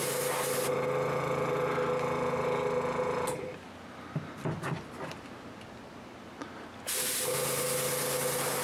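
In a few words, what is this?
airbrush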